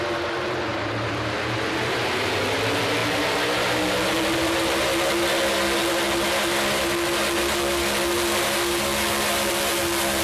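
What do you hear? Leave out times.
Outlaw 4x4 pulling truck's engine at full throttle hauling a weight sled.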